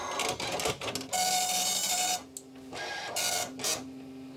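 Commodore MPS 1500C dot matrix printer printing. The print head rasps across in passes with short pauses between, and the carriage and paper-feed motor hum steadily near the end.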